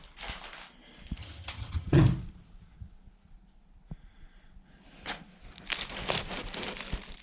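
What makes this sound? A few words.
debris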